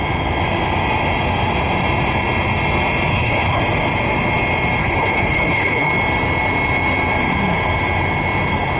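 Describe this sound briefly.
Underwater ambience: a steady hiss with faint humming tones of a distant boat engine carried through the water.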